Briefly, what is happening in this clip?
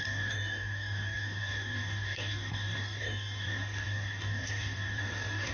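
Hoof nippers cutting a horse's hoof wall: a series of sharp, irregularly spaced snaps over a steady low hum.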